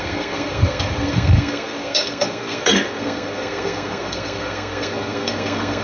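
Chopsticks and spoons clicking against ceramic rice bowls at a family meal, with a few sharp clinks a little over one and a half and two and a half seconds in, over a steady background hum.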